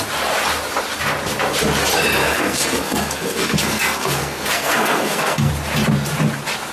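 Footsteps, scuffs and knocks of a person clambering over debris and past a loose rusty metal sheet in a small room, with many short irregular clatters.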